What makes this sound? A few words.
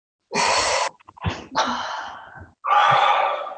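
breathing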